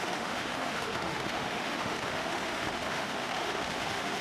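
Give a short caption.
Top fuel dragster engines running at idle, a loud, steady noise.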